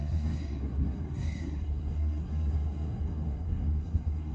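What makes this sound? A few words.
freight train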